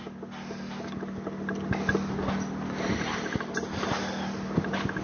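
Light footsteps and small handling knocks inside a travel trailer, growing slightly louder, over a steady low hum that cuts off near the end.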